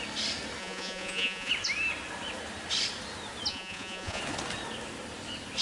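Small birds chirping faintly: many short rising and falling chirps, with a brief rasping call about every two and a half seconds.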